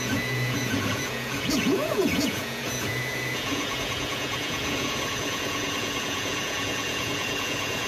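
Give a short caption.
FDM 3D printer at work: its stepper motors whine in held tones that switch and change pitch as the print head moves, over the steady whir of the cooling fans.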